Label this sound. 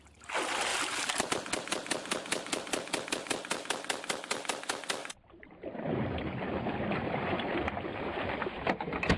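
shotgun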